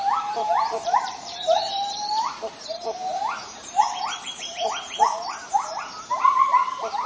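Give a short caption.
Tropical rainforest chorus of many overlapping animal calls.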